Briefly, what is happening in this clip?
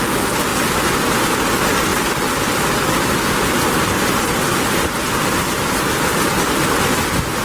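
Heavy rain falling steadily on hard surfaces, a loud even hiss.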